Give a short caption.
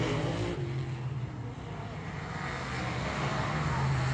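A pack of dirt modified race cars racing on a dirt oval, their engines rising and falling in pitch as they throttle through the turns.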